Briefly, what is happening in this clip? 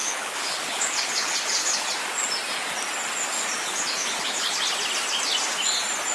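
Steady rush of flowing water, with small birds chirping and giving fast trills over it again and again.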